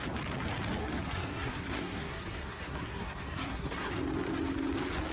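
Wind rushing over the microphone with road noise as a 150 cc motorcycle rolls along with the throttle eased. The engine's steady hum comes back faintly about four and a half seconds in.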